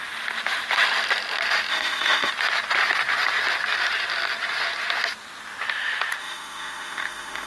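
Handling noise right on a small action camera's microphone: rustling and scraping with many sharp clicks and knocks, one click about one and a half seconds in louder than the rest. It stops abruptly after about five seconds, leaving faint rustling.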